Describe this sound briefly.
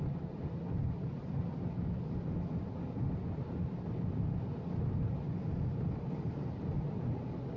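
Inside-cabin noise of a Volkswagen Jetta 1.4 TSI's turbocharged four-cylinder engine at speed: a steady, loud blend of engine drone at around 5,000 rpm, tyre and wind noise at roughly 200–220 km/h in sixth gear.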